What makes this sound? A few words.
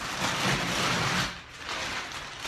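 plastic bag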